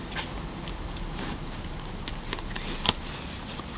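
Scattered small clicks and ticks as fingers flex a silicone mould and press on cured orgonite pieces to pop them out. The sharpest click comes about three seconds in.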